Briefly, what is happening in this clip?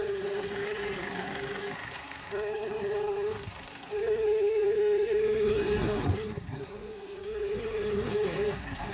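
Kia Bongo III wrecker truck's engine running at idle.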